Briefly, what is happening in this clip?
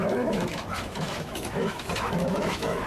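Two poodles play-fighting, reared up on their hind legs, making a string of short, low-pitched play growls and whines one after another.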